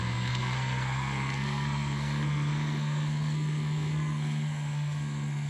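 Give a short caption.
Isuzu D-Max pickup engine held at steady revs.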